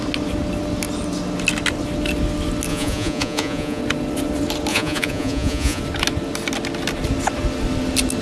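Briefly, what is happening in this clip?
Scattered light clicks and taps of plastic stacking stakes and composite boards being handled, over a faint steady hum.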